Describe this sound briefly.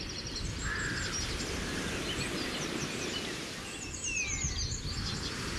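Birds chirping and calling now and then over a steady wash of water.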